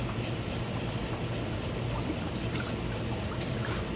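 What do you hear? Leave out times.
Water lapping and light splashing as a dog paddles through a swimming pool, over a steady low hum.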